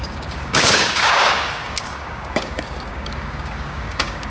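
A loud gunshot about three-quarters of a second in, its blast and echo hanging on for about a second. Three fainter sharp shots follow later.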